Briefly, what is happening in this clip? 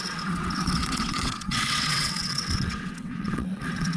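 Baitcasting reel working under load while a hooked fish is played.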